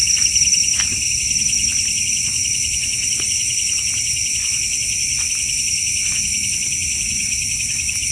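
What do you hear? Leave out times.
Night chorus of crickets and other insects, a steady high-pitched ringing.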